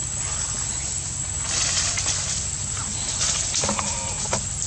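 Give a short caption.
Soft rustling and scattered footsteps on dry leaves and ground as a handheld camera is carried, over a faint steady outdoor hiss.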